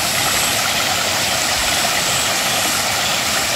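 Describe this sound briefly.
A steady, unbroken rushing noise with no pitch, even from start to end.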